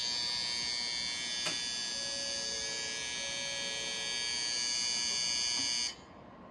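Shinkansen platform departure bell ringing continuously, a dense high electric ringing that stops abruptly near the end. It signals that the train's doors are about to close. A short thump follows right at the end.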